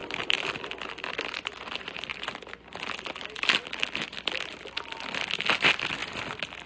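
Plastic snack packaging crinkling as it is handled: a dense, irregular run of crinkles and crackles, with louder crinkles about half a second in, near four seconds and near six seconds.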